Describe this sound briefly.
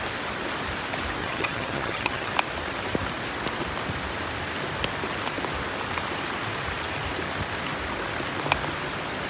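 Heavy rain falling as a steady hiss, with scattered sharp ticks.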